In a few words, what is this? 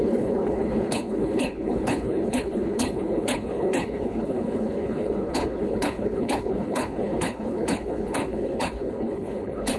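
hammer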